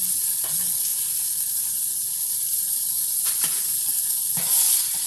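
Breaded chicken breasts sizzling in hot oil in a frying pan, a steady hiss, with a few sharp clicks of metal tongs against the pan as the pieces are lifted out.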